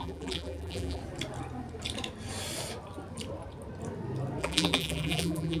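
Close-up eating sounds: wet clicks and smacks of fingers tearing curried duck meat and of biting and chewing, with a short hissing wet sound about two and a half seconds in. A low hum runs under the chewing from about four and a half seconds on.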